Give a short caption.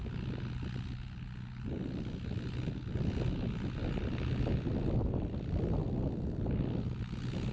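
Fiat 450 tractor's diesel engine running steadily under load while pulling a seed drill.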